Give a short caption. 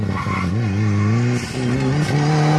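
Ford Fiesta rally car's engine under hard throttle as it passes.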